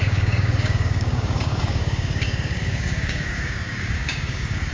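A small engine running with a low, fast throb that slowly fades, with a few light ticks over it.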